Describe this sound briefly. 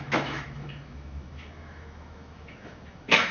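Cardboard Nikon Z9 camera box being unsealed and handled: a handful of short cardboard and paper scrapes and rustles.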